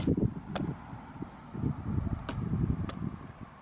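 A baseball smacking into a rebounder net and leather gloves during a game of catch. There are four short, sharp cracks, the loudest just after the start and another about halfway through, over a low rumble of wind on the microphone.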